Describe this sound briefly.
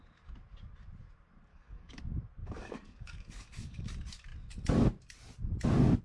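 Aerosol spray paint can hissing in a series of short bursts.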